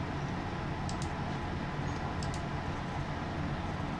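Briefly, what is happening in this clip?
Computer mouse buttons clicking, several sharp clicks, some in quick pairs, as the stress-test programs are closed, over a steady background hiss.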